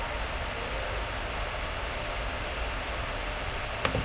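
Steady hiss and low hum of a microphone's background noise, with a single sharp click at the very end.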